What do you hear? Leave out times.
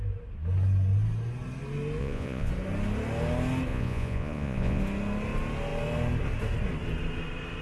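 Datsun 240Z race car's engine heard from inside the cabin, accelerating hard, its pitch climbing through the revs.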